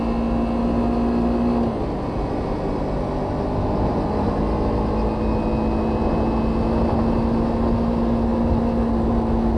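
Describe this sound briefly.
2015 Kawasaki Ninja 250's parallel-twin engine running at a steady cruising note.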